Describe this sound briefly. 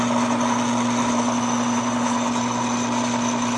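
Timken wear test machine running with a steady motor hum and a clear constant tone, its steel test ring turning against an unlubricated steel test block.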